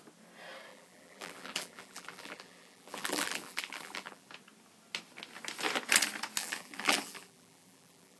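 Close rustling and crinkling noises in irregular bursts, loudest about three seconds in and again around six to seven seconds in, then dying away near the end.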